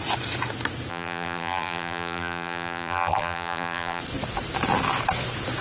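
Knife slicing fresh ginger on a wooden cutting board: scattered sharp taps of the blade on the board, the three loudest in the second half.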